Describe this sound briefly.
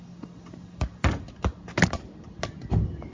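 Football being dribbled and kicked on concrete paving slabs.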